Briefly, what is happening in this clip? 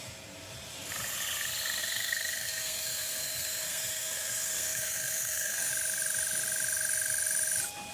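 Glass drilling machine's spindle driving its bit into a glass sheet.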